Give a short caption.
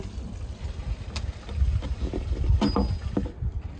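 Hands rolling grape leaves around minced-meat filling for dolma.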